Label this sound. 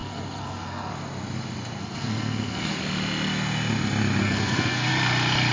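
ATV engine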